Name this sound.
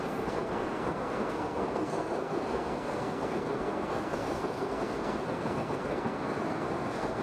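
subway train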